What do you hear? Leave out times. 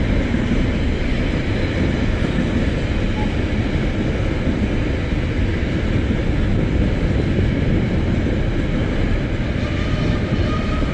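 Freight train of container wagons rolling past, a steady loud rumble of wheels on rails.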